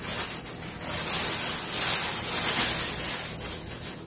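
Thin plastic bag rustling and crinkling as lettuce is pulled out of it. It is a hissy crackle that swells from about a second in and eases off near the end.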